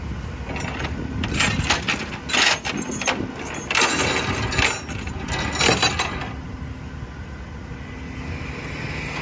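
Steel tow chain clinking and rattling against the steel deck as it is hooked around a box truck's axle, a string of sharp metal clinks that stops about two-thirds of the way through. A truck engine idles steadily underneath.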